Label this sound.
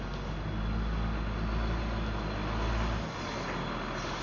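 wheel loader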